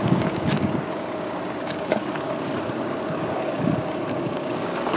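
Steady outdoor background noise with a faint hum and a few scattered small clicks.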